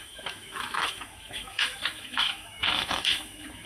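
Pages of a paper instruction booklet being flipped by hand: a quick, uneven series of crisp paper flicks and rustles, about eight in all, the sharpest a little under two seconds in and just past three seconds.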